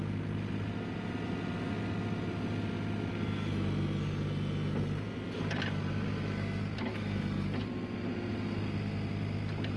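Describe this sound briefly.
Doosan DX27z mini excavator's diesel engine running steadily while the machine digs and pushes soil, its note shifting now and then as it takes load. Several sharp knocks are heard during the work.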